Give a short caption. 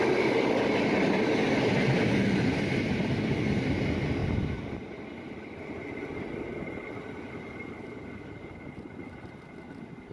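Queensland Railways C17 class steam locomotive and its train of carriages passing close by on the rails.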